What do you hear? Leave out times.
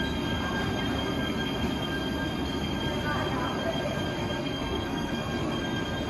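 Train running close by: a steady loud rumble with several steady high-pitched tones held over it.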